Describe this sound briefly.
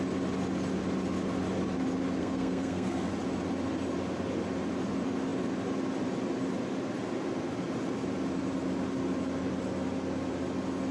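Engine of a multi-axle heavy-load transporter running steadily as it crawls past, a droning hum with a few held low tones over rolling noise, slowly fading as it moves away.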